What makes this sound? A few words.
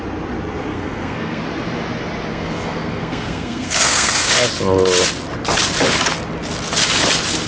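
plastic bag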